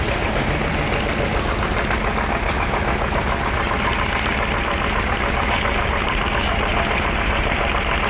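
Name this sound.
boat engine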